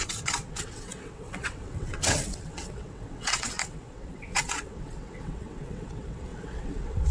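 Stiff clear plastic packaging around a leather phone case clicking and crackling as it is handled: a string of short, sharp clicks at uneven gaps, the loudest about two seconds in.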